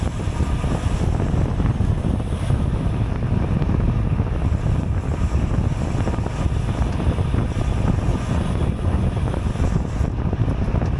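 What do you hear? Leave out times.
Wind buffeting an action camera's microphone on a racing bicycle at speed: a loud, steady low rumble.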